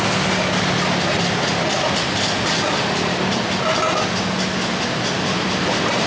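Busy street traffic of motorbikes and cars passing close by: a steady mix of engine and tyre noise with a low engine hum underneath.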